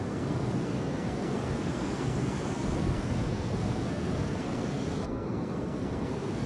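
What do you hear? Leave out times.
Whitewater rapids of a fast-moving, flooded river rushing over rocks: a steady, unbroken roar of water.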